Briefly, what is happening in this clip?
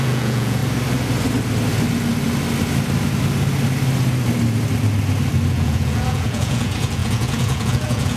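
A 289-cubic-inch small-block V8 in a 1964 Mercury Comet, running on Holley EFI on a chassis dyno, holds steady at about 2,200 rpm.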